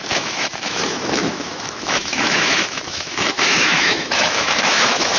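Hiking boots crunching and scraping on loose rock and gravel in irregular steps, as someone scrambles over rough, steep ground.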